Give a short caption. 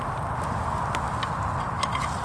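Bacon sizzling steadily in a small frying pan over a wood fire.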